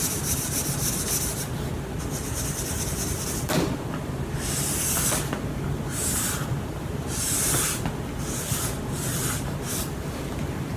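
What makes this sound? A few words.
marker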